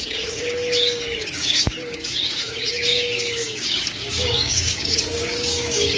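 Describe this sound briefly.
A cage of budgerigars chattering and chirping busily.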